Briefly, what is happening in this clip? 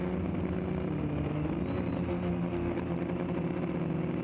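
Quadcopter motors and propellers running steadily, heard from the camera on the craft itself, with a haze of air noise over them. The motor pitch shifts slightly a few times as the throttle changes.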